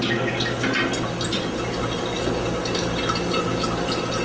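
Cold brew coffee dripping faintly through a paper filter into a glass pitcher, with a couple of light clicks in the first second or so.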